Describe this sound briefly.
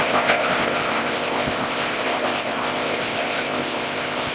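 Long strings of red firecrackers laid along the street going off as one loud, steady, unbroken crackle of dense rapid bangs.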